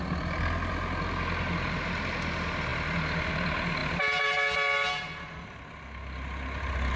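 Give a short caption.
Tractor diesel engine running steadily while harvesting corn.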